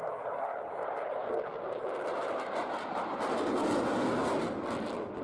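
Eurofighter Typhoon's twin EJ200 turbofan jet engines running in afterburner as the fighter banks hard. A loud, continuous jet noise with a rapid crackle swells to its loudest a little past halfway, then eases slightly.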